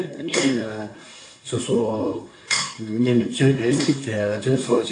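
Metal kitchen tongs clinking against a glass dish of cooked spaghetti as the pasta is lifted, in a string of sharp clinks, with a person talking over them.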